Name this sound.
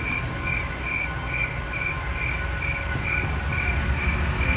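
cricket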